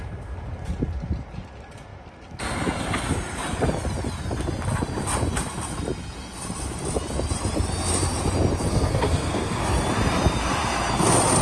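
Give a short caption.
A steady low rumble of wind.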